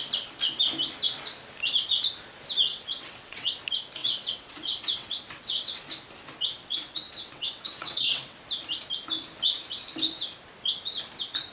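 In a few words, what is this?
chick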